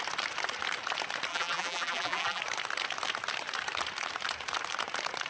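A crowd applauding: many hands clapping steadily, easing off slightly near the end.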